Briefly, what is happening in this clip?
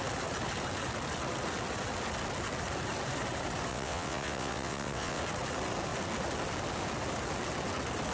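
1940 Waco UPF-7 open-cockpit biplane in steady cruising flight: its seven-cylinder Continental radial engine and propeller running at a constant pitch under a heavy, even rush of wind over the cockpit and microphone.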